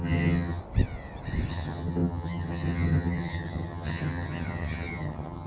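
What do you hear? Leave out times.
A flock of gulls calling.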